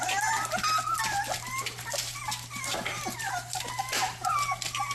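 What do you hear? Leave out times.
Several young Rottweiler puppies whining and squealing at once, many high, wavering calls overlapping without a break.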